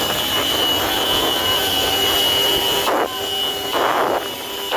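Several motorcycles running at speed close together, with a rush of wind on the microphone and a steady high tone throughout. A few short, louder rushes come in the last two seconds.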